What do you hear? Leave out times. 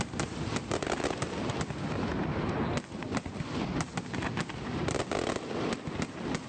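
Aerial fireworks display: shells bursting and comets launching in a dense, unbroken barrage of many overlapping sharp bangs.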